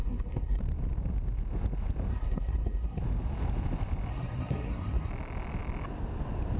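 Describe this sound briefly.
Airflow buffeting the microphone of a paraglider pilot's camera in flight, a loud steady rumble.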